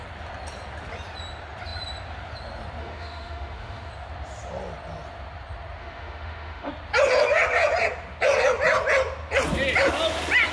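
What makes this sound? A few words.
dog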